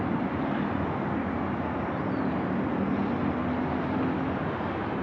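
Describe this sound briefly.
Steady rumble and hiss of a large cruise ship's machinery and wind, with a faint low hum.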